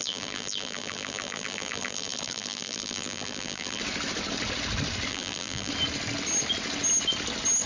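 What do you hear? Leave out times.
A small motor, the miniature water-pump rig's engine, running steadily with a low hum, while birds chirp and trill over it again and again.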